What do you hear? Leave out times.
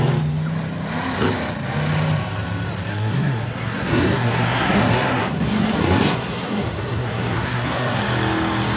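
Monster truck engines running loud and revving hard, their pitch climbing and dropping again and again as the trucks accelerate and jump.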